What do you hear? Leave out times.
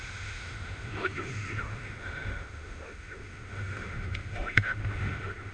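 Skis sliding and scraping over packed snow with wind rushing over a helmet-mounted microphone, broken by a few sharp knocks, with faint voices in the background.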